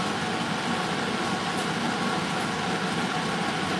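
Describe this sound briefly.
Steady mechanical hum of a room appliance such as a fan.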